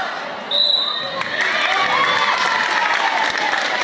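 A referee's whistle gives one short, high, steady blast about a second in, then the gym crowd cheers and shouts.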